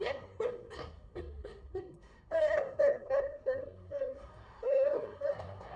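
A man laughing hard: a quick run of short ha-ha bursts at about three a second, then louder, longer, higher-pitched laughs about two and a half seconds in and again near five seconds.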